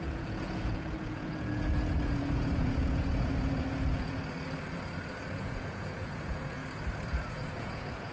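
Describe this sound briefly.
The 2012 Ford F-750's Cummins 6.7-litre diesel running steadily at idle.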